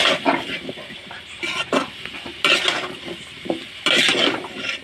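A metal spatula stirring and scraping cauliflower and potatoes in a kadai, with sharp clanks against the pan at the start, a little past halfway and about four seconds in. A light sizzle of frying oil runs underneath.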